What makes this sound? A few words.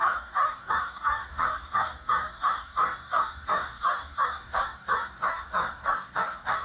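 model train sound decoder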